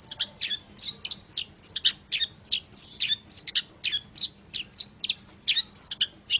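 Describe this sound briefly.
Long-tailed shrike (cendet) singing.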